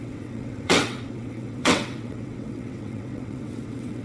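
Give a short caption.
A bowl set down on an open oven door.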